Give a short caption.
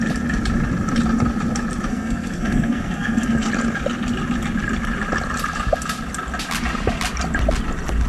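Underwater ambience recorded by a camera in its housing: a low water rumble with scattered sharp clicks and crackles and a faint steady hum.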